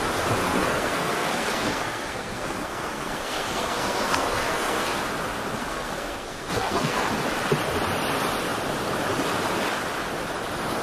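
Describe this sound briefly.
Black noise for sleep.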